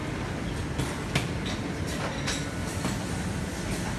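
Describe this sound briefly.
Lipstick filling machine and conveyor line running: a steady mechanical din with scattered clicks and clacks of metal parts and molds.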